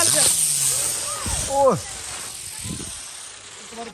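A Diwali firecracker fizzing as it throws out sparks, its hiss fading away over the first second and a half.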